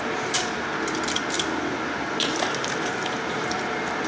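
Soft wet squishing of hands pinching and pressing raw ground chicken into patties, with two sharper pats about half a second in and near two and a half seconds in, over a steady faint background hum.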